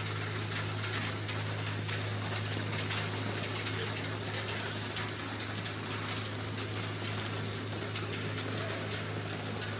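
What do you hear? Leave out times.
Snack food extrusion line running, its electric drive motors and rollers giving a steady low hum with a constant high hiss over it.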